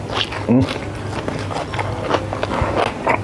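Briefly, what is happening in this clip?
Close-miked eating sounds: biting and chewing a hand-eaten mouthful of rice with sardine, shrimp and petai sambal, with many short crisp clicks and wet smacks.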